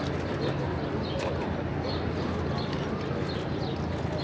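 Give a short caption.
Outdoor ambience of a gathered crowd murmuring.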